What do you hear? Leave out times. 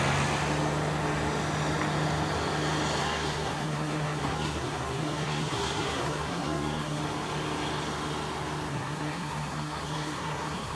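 An engine running with a steady low hum and its overtones, slowly fading.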